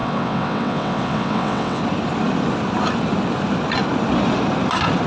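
Steady background noise with a few short sharp clicks in the second half, the loudest a close double click about four and a half seconds in.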